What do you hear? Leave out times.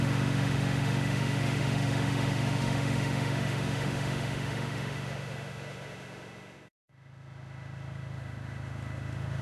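Honda HT3813 lawn tractor engine running steadily, driving the snowblower's auger through its belt drive.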